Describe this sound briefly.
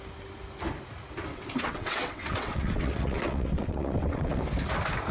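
Rear-loading garbage truck running while a stainless steel barbecue grill is loaded into the hopper and packed by the hydraulic blade.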